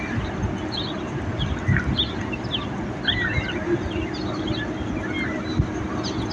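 Scattered small bird chirps over a steady low rumble with a faint hum, and one sharp knock about five and a half seconds in.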